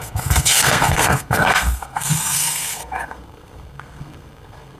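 Paper pages of a book being turned by hand: several quick rustles and flaps, then a longer sliding rustle about two seconds in.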